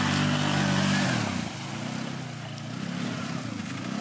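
ATV engine revving: it holds high revs for about a second and a half, then drops off as the throttle eases, and climbs again near the end.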